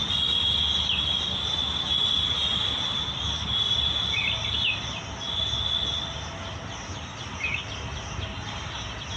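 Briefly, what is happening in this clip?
Outdoor garden ambience: a steady high insect drone with scattered short bird chirps.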